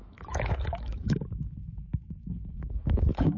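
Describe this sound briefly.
Sea water sloshing and gurgling around a camera at the surface as it dips underwater.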